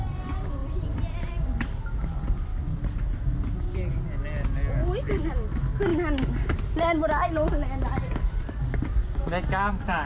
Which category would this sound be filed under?
Soundscapes > Urban